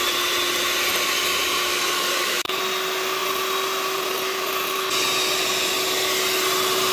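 Electric hand mixer running steadily, its twin beaters whipping eggs and sugar into a pale, foamy sponge batter: a constant motor whine with a brief break about two and a half seconds in.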